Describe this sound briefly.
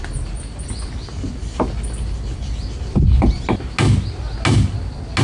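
Wood being chopped with a blade.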